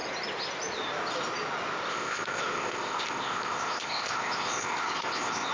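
Small birds chirping over a steady outdoor hum, with a handful of sharp clicks in the middle. Near the end the faint noise of a distant approaching train rises.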